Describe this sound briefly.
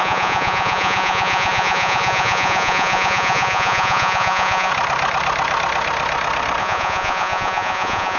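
David Brown 1412's turbocharged four-cylinder diesel engine idling steadily.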